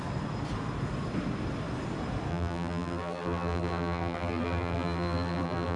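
Steady city din: a low traffic-and-machinery rumble with no clear single event. It gets louder and denser about three seconds in, with faint steady tones on top.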